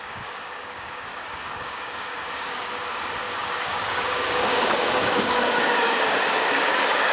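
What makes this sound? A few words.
freight train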